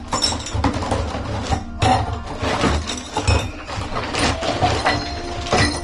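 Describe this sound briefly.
Plastic bags crinkling and small parts clicking as a Gerber tub/shower repair kit is unpacked from its clear plastic box, in irregular rustles and clicks.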